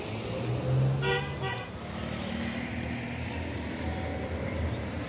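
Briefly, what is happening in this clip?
Street traffic.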